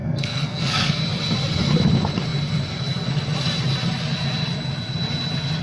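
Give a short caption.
Cordless drill spinning a welded flat-stock paddle stirrer in a kettle of boiling scrapple mix.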